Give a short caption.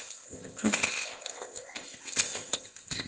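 A tape-sealed cardboard parcel and its plastic wrapping handled by hand: irregular crinkling and rustling, with scattered scrapes and taps.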